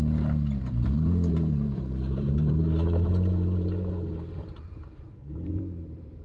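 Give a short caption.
Jeep Wrangler JKU's V6 engine revving up and down under load as it crawls over rocks, the revs rising and falling several times.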